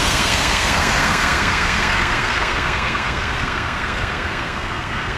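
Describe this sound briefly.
Traffic on a flooded road.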